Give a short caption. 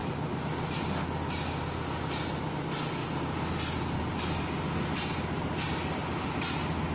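Steam locomotive working slowly.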